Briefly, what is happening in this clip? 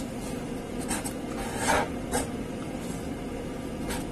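Pen scratching on paper, drawing shapes in short strokes, quiet, with a few louder strokes, over a faint steady room hum.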